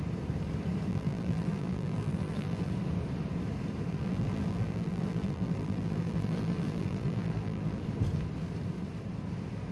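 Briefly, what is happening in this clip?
Steady low rumble of a vehicle driving on the road, heard from inside its cabin.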